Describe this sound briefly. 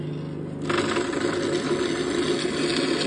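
Wood lathe running while a hand-held turning tool cuts a spinning wooden grip blank: a steady motor hum under a rough scraping of the cut.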